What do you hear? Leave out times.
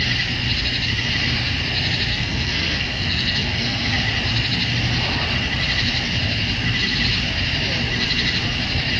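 Chorus of night insects trilling steadily, faint and high-pitched, with no firework bangs.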